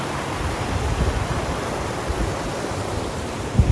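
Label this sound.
wind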